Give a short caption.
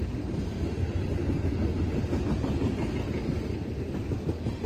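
Coal gondolas of a long freight train rolling past close by, their steel wheels rumbling and clattering steadily over the track.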